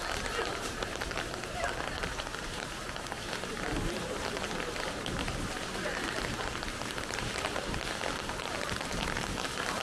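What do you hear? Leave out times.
Steady spring rain falling on a wet street, with many small drops ticking close by, and footsteps on the wet pavement.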